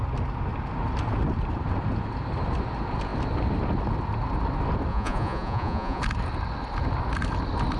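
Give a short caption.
Steady rush of road and motor traffic noise heard from a bicycle riding along a city street.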